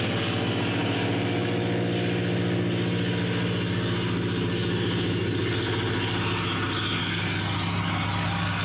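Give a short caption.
Piston aircraft engine running steadily at an even speed.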